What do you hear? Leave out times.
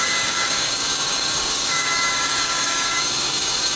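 Optimum MB4 milling machine running, with a 6 mm end mill cutting a slot in metal under the table's power feed. A steady mechanical whine and cutting hiss.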